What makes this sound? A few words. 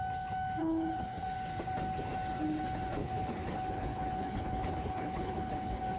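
train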